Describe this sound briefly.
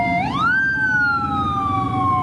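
Police motorcycle siren wailing.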